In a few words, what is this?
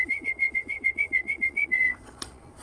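whistling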